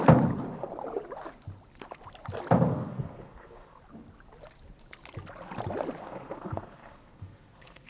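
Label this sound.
canoe paddle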